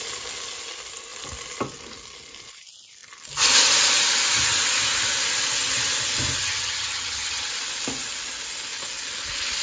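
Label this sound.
sizzling oil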